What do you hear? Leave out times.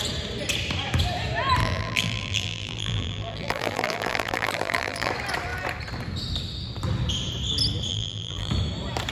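Basketball game on a hardwood court: a ball being dribbled and bounced, sneakers squeaking, and players and spectators calling out, echoing in a large gym.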